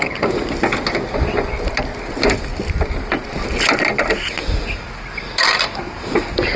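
Irregular plastic clicks and knocks from taking apart and handling the plastic seed drum of a push-type token seed planter, louder in short clusters about three and a half and five and a half seconds in.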